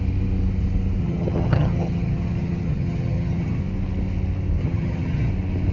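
Fishing boat's diesel engine running steadily under tow load, a low even drone, with a couple of brief sharp sounds over it near the start and about a second in.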